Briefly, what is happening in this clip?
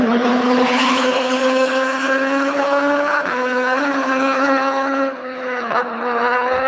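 Racing motorcycles at full throttle, passing one after another and accelerating hard through the gears. The engine note climbs and drops back at each upshift, with two bikes sometimes heard at once.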